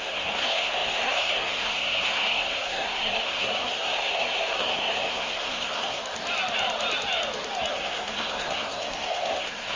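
Children's voices, unintelligible, with a steady high buzzing noise through the first six seconds that then breaks up.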